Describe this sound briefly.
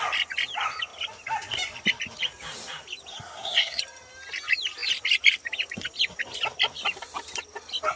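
A flock of chickens clucking, with many short calls overlapping, as live black soldier fly larvae are scattered among them for feeding.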